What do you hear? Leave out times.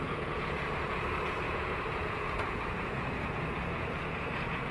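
A heavy vehicle's engine running steadily at idle, a constant low hum with no change in speed.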